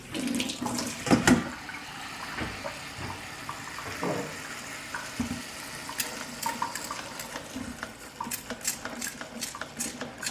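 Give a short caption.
Water in a stainless steel kitchen sink while blueberries are rinsed.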